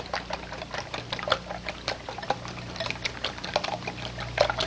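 Wire whisk beating eight raw eggs in a bowl, its wires clicking against the bowl about four or five times a second over the wet slosh of the egg. The eggs are beaten only lightly, just enough to mix yolk and white.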